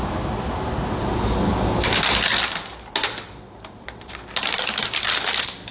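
Parchment paper crackling and rustling in two short spells as a brownie slab is lifted out of its baking pan by the paper lining and set down on a wooden cutting board. A single light tap comes between the two spells.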